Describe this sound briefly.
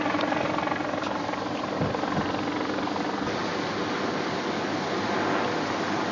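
Helicopter flying overhead.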